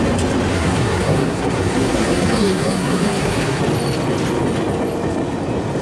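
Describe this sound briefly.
Passenger cars of a Cuyahoga Valley Scenic Railroad train rolling past close by: a steady, loud rumble of steel wheels on rail, with a few sharp clicks.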